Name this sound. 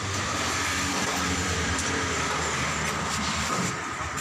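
van engine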